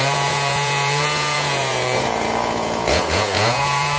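Two-stroke gasoline chainsaw running at high revs while cutting into a wooden timber. A bit past halfway the engine note drops lower, then revs quickly rise back up to the cutting speed near the end.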